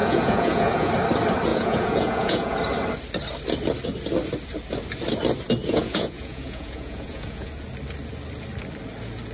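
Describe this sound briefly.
Stir-frying in a street-food wok: food sizzling, with the metal spatula scraping and clattering against the wok.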